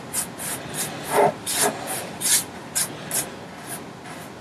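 Large mop brush swished back and forth over wet paint, a faint brushing of about two or three strokes a second that thins out near the end, softening the colour so no hard lines remain.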